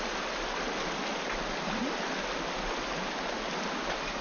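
The shallow upper Hudson River rushing over rocks: a steady, even rush of water.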